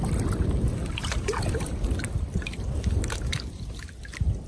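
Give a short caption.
Water sloshing and trickling around a small raft of plastic drums and wooden planks, with scattered light knocks and clicks as a cast net and its rope are handled.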